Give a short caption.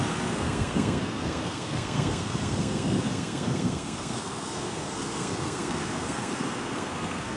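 Ocean surf breaking and washing up the shore, a steady rushing noise that swells a little and eases again.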